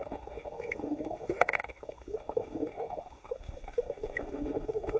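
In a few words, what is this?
water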